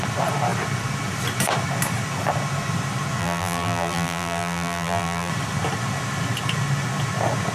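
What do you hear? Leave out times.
Steel bicycle brake cable being fed through its housing and pulled tight by hand: a few light clicks and taps.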